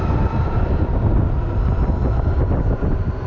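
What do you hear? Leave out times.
Electric bike motor whining while riding.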